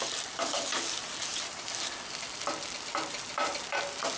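A spoon stirring and scraping a flour-and-oil roux around an enamelled skillet, one short scrape per stroke, more often in the second half. The roux is just browned and is kept moving constantly so it does not burn.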